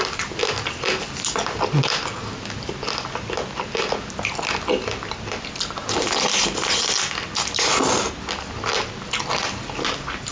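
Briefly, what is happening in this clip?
Close-miked eating of crab in Padang sauce.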